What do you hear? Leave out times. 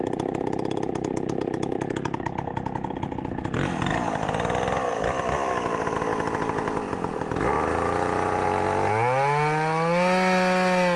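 Vintage Dolmar CC 109 two-stroke chainsaw running at high revs.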